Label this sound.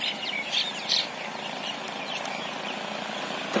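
bird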